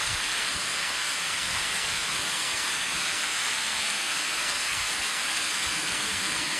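Steady hiss of a tall waterfall running thin on low flow, its sparse streams falling and splashing down a rock face.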